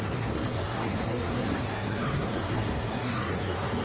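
A faint, steady, high-pitched pulsing tone, like an insect trill, over low room noise, with a couple of tiny soft ticks.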